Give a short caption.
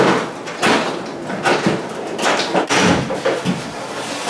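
Sheet-metal range hood body clunking and rattling as it is handled and lifted up against the underside of a wooden kitchen cabinet.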